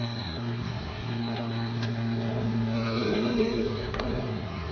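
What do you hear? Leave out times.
A steady low mechanical hum, like a running motor or engine.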